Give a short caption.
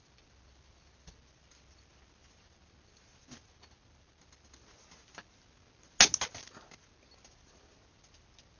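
Keokuk chert preform being pressure flaked with a copper-tipped flaker.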